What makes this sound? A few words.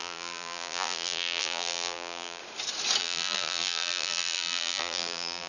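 metal bowl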